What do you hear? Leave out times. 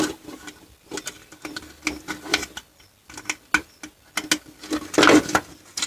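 Hands handling a plastic drill battery-pack housing with Li-ion cells and wires inside: irregular small clicks, taps and rustles.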